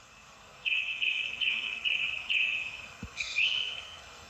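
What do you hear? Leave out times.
Small birds calling and singing in short series of quickly repeated high notes, with one longer trill.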